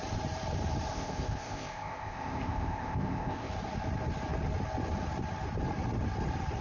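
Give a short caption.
Belt-driven wood lathe running, its electric motor giving a steady whine over an uneven rumble, while sandpaper is held against the spinning wooden dish.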